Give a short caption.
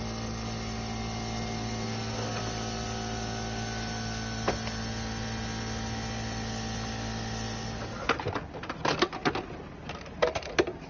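Compressed air blowing dust out of a vacuum cleaner's plastic dirt canister.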